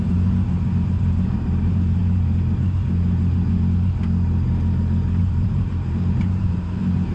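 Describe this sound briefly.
An engine running steadily at low speed.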